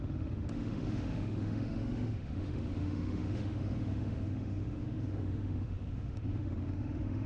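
KTM 990 Adventure's V-twin engine pulling away, its pitch climbing in each gear and dropping back at each upshift, about three times over, with wind and road noise.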